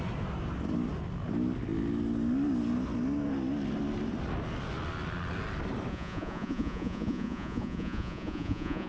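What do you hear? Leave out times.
Yamaha motocross bike engine heard from on the bike, revving up and down repeatedly as the rider works the throttle around the track.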